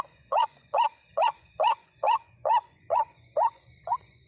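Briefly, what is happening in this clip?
White-breasted waterhen call.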